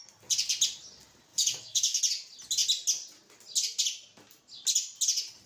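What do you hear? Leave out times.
Babblers and house sparrows calling while feeding: harsh chirps that start faint.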